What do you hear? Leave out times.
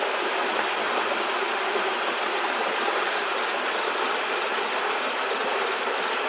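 Night insects, crickets among them, trilling steadily over an even rushing hiss.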